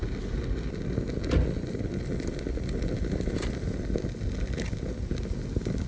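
Small fuel flame burning in a miniature barbecue grill, a faint steady crackle. A sharp metallic clack about a second in as a wire grill mesh is set down on it, then a few light clicks.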